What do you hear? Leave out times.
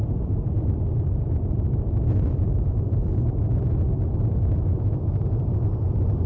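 Car driving at highway speed: a steady, loud, low road rumble that does not change.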